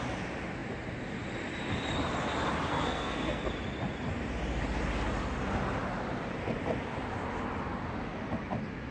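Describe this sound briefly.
Vehicles passing one after another, each a rising and falling rush of noise over a steady traffic background.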